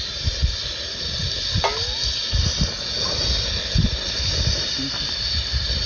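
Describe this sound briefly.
Steady hiss of eggs frying in a pan over a gas burner.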